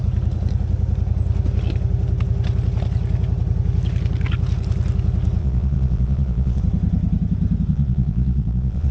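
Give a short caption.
CFMOTO ZFORCE 950 HO Sport side-by-side running steadily under way.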